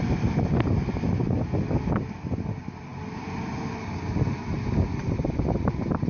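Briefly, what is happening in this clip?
Heavy truck's engine running under a load of marble blocks, with rough wind noise on the microphone.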